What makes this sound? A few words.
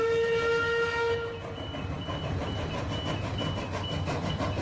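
steam whistle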